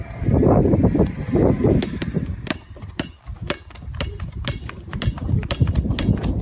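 Sharp, irregular slaps on asphalt, a few a second, from running footsteps and a basketball bouncing on the road, over a low rumble.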